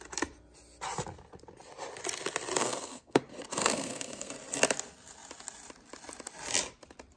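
Blue masking tape being peeled off styrofoam insulation in a run of rasping, tearing pulls, with a sharp click a little past the middle.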